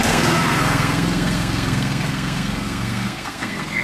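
A small motorbike's engine running as it passes close by, its steady hum fading out a little after three seconds in.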